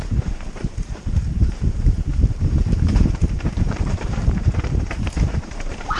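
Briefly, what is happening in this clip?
Mountain bike descending a rough dirt trail at speed: a continuous rumble of tyres on dirt, with the bike knocking and rattling over bumps, picked up by a helmet-mounted camera with wind buffeting the microphone.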